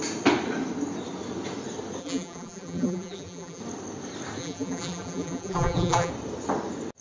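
Insects chirring steadily at a high pitch. A few knocks and thumps sound over it, the loudest about five and a half seconds in.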